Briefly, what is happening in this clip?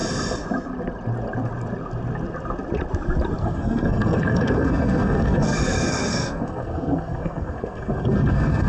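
Scuba diver breathing through a regulator underwater.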